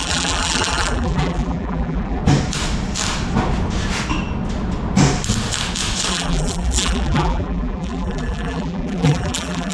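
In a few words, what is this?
MIG welder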